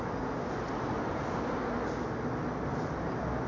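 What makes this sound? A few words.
vehicle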